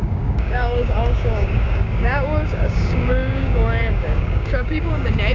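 Loud, steady low rumble inside an airliner cabin as the jet rolls along the runway, with voices talking over it from about half a second in.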